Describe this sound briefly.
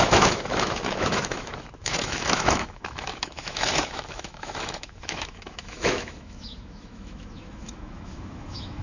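Loose garden soil and clods being dropped and worked into a planting hole: crumbly rustling with many small knocks and crackles.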